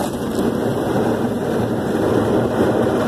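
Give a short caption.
Car wash gantry spraying water and soap over the car, a steady rushing hiss with spray hitting the roof and sunroof, heard from inside the cabin.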